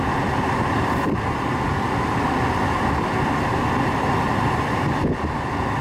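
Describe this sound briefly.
Steady cabin noise inside a third-generation Acura TL, an even hum and hiss that holds unchanged throughout.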